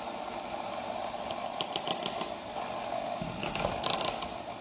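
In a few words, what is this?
hand mixer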